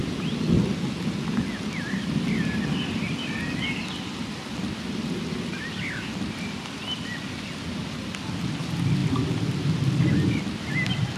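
Distant thunder rumbling low and rolling, swelling again about nine seconds in, over the patter of light rain. Birds chirp briefly now and then.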